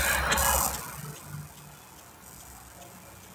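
A faint rustle over a low rumble for about a second, then near silence.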